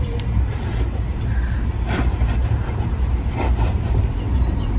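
A glazed plant pot scraping across a wooden shelf as it is pushed back into place, loudest at the very start. A few faint knocks and rubs of handling follow.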